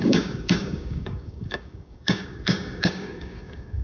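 Fencing pliers working fence staples out of a wooden fence post: a handful of sharp, uneven metal clicks and taps, the loudest three in the second half, one leaving a faint ring.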